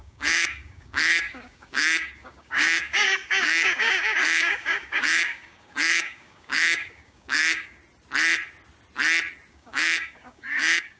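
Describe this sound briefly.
Mallard quacking.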